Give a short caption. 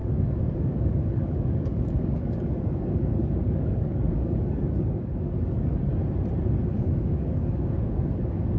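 Steady low rushing noise inside the economy cabin of a Boeing 737-900ER, with a few faint rustles of paper cards being handled.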